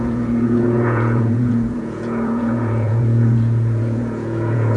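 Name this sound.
cat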